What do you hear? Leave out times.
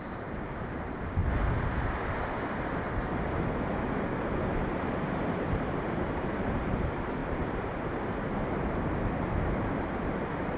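Ocean surf breaking on a sandy beach, a steady wash of waves.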